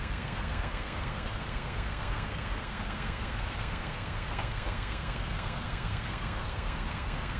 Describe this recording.
thunderstorm at distance ... SASS on a tripod ... bird calls ... wing beats ... from starling ... wood pigeon ... collared dove ... blackbird ... background noise ... traffic ... voices ... donkey braying ... car / house alarm ... and then the rain arrives ...